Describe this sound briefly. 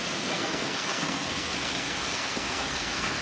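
Railway ballast hopper car dumping crushed stone through its open bottom gates onto the track: a steady rushing of falling stone.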